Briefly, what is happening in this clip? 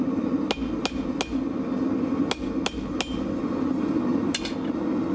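Hand hammer striking red-hot steel on an anvil.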